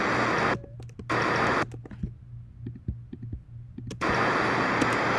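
Steady hiss of the video soundtrack's background noise, cutting out twice to near silence in which a few faint clicks sound.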